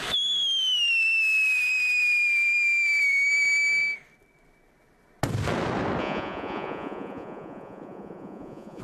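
A ground firework gives a loud whistle that slides slowly down in pitch for about four seconds and then cuts off. About a second later a large firecracker goes off with a sharp, very loud bang that fades away over several seconds.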